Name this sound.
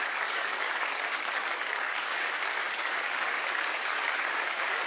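applause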